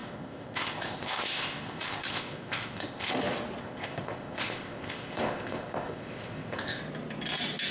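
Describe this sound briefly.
Irregular clicks, taps and short scrapes as a plastic rear spoiler is pressed against a car's trunk lid and small screws are started into it by hand.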